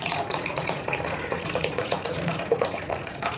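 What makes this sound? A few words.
pouring water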